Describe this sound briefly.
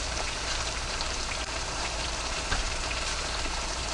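Cornish hens roasting in a toaster oven, fat and juices sizzling in the pan with a steady hiss and scattered small pops.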